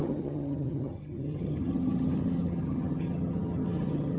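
2018 Nissan GT-R's twin-turbo V6 running after starting on a freshly fitted battery: one quick rev at the start that falls back, then steady idle.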